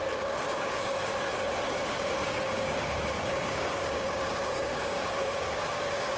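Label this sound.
freight train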